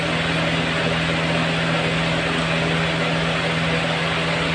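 Steady background hum: a constant low tone with fainter tones above it and a light hiss, unchanging throughout.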